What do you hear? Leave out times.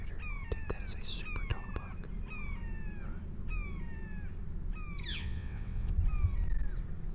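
Small birds chirping and calling in short, quick sweeping notes.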